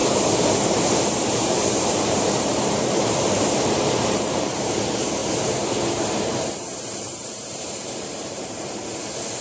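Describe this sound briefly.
JetCat PHT2 helicopter turbine running in an RC scale Alouette II model, with its main rotor turning. It makes a steady high whine over a broad rushing noise.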